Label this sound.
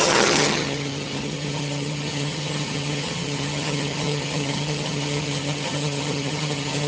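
car engine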